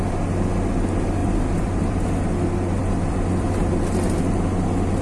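Empty heavy truck's engine running at a steady pace along with tyre and road noise, heard from inside the cab as a constant low hum.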